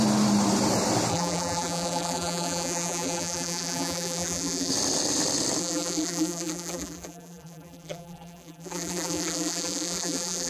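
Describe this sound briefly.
Lima OO-gauge Class 31 model diesel locomotive running along the track, its small electric motor whirring and its wheels rolling over the rails.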